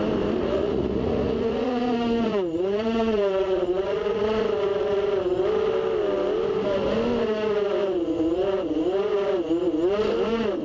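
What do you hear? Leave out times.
FPV quadcopter's brushless motors and propellers whining, the pitch sliding down and back up with throttle changes.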